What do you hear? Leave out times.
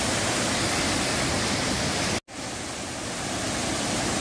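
Chitrakote Falls on the Indravati River, a wide waterfall running brown and in heavy flow, giving a steady deep rush of falling water.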